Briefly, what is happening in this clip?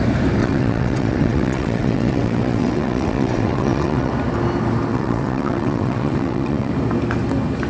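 Steady low engine hum throughout.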